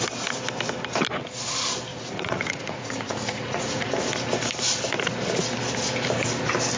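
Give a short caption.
Airedale Terrier puppy licking and gnawing at a frozen dog treat in a small cup: a fast, irregular run of small wet clicks and scrapes as tongue and teeth work at the frozen treat and the cup.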